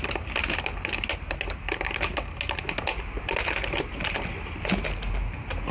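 Empty plastic drink bottles crinkling and clattering as puppies nose, push and step on them, an irregular run of sharp clicks and crackles.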